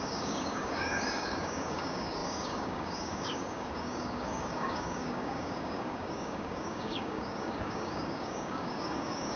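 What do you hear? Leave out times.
Many small birds chirping together in a steady stream of short, high chirps.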